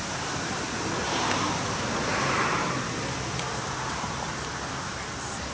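Steady outdoor background noise: a low rumble with a hiss above it, swelling slightly about one and a half to two and a half seconds in.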